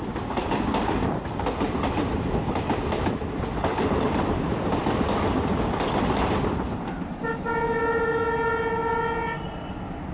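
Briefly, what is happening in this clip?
A passing train at speed.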